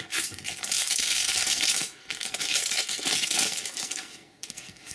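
Trading-card booster pack wrapper crinkling and tearing as the pack is taken from the display box and ripped open, in two long stretches of crackling that die away to a few small clicks near the end.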